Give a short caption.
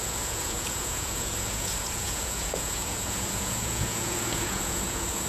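A steady, high-pitched chorus of crickets.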